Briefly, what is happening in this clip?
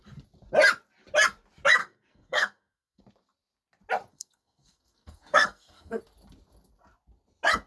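Pit bulls barking.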